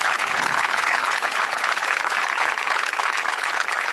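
Audience applauding: a dense, steady round of applause.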